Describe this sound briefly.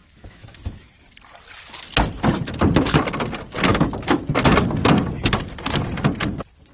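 Largemouth bass being fought and landed at a small boat: scattered knocks on the boat early.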